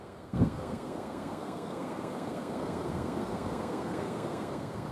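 Wind buffeting the camera microphone: a steady rushing noise that jumps louder with a low thump about half a second in.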